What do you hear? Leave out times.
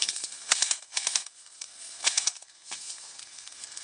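Airsoft rifles firing short bursts of quick, sharp, clicky shots, a few shots per burst.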